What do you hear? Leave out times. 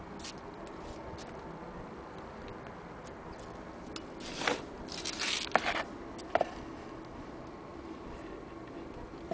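Handling noise.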